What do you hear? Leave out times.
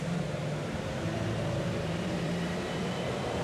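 GT3 race car engines running at low, steady revs as the cars pass slowly under the safety car, over a steady hiss from the wet track.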